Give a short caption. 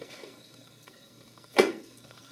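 Hands handling a long latex balloon full of hydrogen gas as it is taken off the filling flask and held up: rubbing and fiddling noises with sharp clicks and knocks.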